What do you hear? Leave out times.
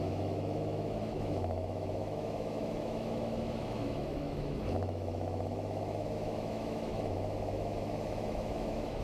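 John Deere 7530 Premium tractor's six-cylinder diesel engine running loud under load, heard close to its exhaust stack while pulling a 3000-gallon tanker of slurry. The engine note dips and climbs again several times.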